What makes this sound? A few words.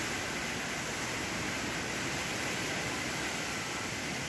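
floodwater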